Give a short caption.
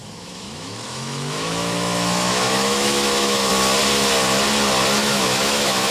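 Supercharged multi-engine modified pulling tractors running at full throttle under load while pulling a sled. The engines climb in pitch.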